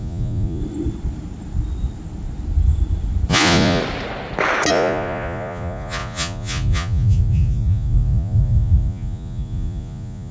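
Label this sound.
rifle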